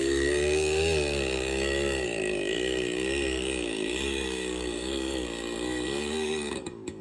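Yamaha RX100's two-stroke single-cylinder engine revving under load as it tows a tractor by rope, its pitch rising and falling with the throttle. The engine sound drops away suddenly about six and a half seconds in.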